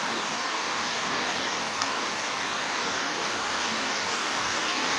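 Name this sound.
boiling water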